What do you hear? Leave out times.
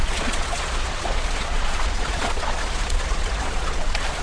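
A person breathing slowly and deeply.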